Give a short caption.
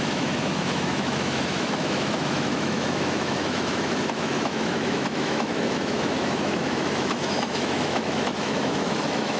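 Diesel locomotive in Virgin livery running through the station at close range: a steady loud rush of engine and wheels on rail.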